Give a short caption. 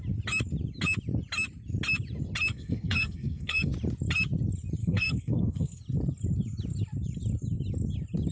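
Female francolin (teetar) calling.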